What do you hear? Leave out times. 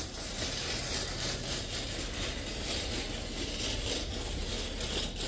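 Metal shopping cart carrying a heavy boxed load rolling across parking-lot asphalt, its wheels rumbling and the wire basket rattling steadily.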